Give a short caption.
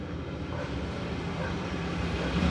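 A motor vehicle's engine running, a steady low hum with broad noise that grows gradually louder.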